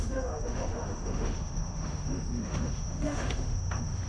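Insects singing outdoors: one steady, unbroken high-pitched drone among trees and bamboo, with faint voices of people talking over it.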